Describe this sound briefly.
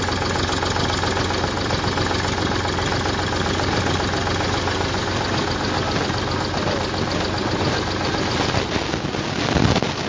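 Diesel tractor engines running steadily at close range, a Powertrac Euro 50 with a Mahindra 475 DI beside it, with a knocking diesel clatter.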